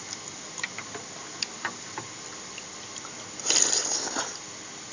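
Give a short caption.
Slurping of thick noodle soup from a spoon, in several short noisy bursts, with chopsticks and spoon clicking against a glass bowl in between.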